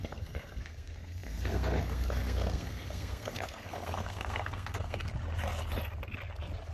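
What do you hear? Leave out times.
Toyota Land Cruiser FJ80's inline-six engine running at low revs as the truck crawls over loose rock, with tyres crunching and stones clicking under them.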